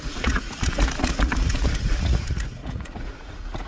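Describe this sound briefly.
Trek Slash mountain bike running down a rough dirt trail.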